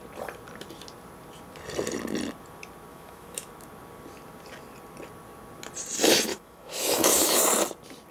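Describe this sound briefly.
Close-miked eating.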